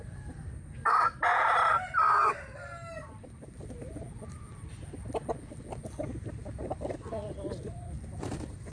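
A fighting-cock rooster crows once, loudly, about half a second in, the crow broken into three parts. A shorter, quieter rooster call comes near the end.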